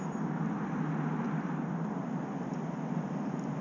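Steady low background rumble, with no distinct sound events and only a faint high chirp just after the start.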